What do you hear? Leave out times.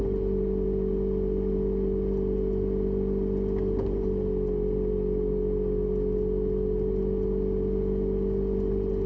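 Polaris RZR XP 1000 side-by-side engine running at a steady pitch under way.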